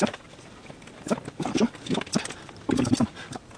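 Cables being plugged back into the rear of a desktop PC tower: a run of irregular light clicks, taps and rattles from connectors and cables being handled.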